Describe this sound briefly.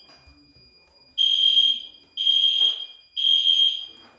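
Genesis fire alarm horns sounding the temporal-three evacuation pattern after a pull station has been pulled.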